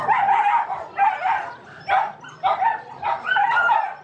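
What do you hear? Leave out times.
Several dogs scuffling, barking and yelping in quick, overlapping short calls, with some whining mixed in and almost no pause between calls.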